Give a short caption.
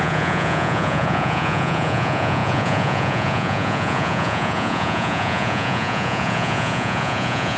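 Alfan Gen 1 cement plastering machine running steadily at high pressure, its motor and pump pushing mortar through the spray hose onto the wall.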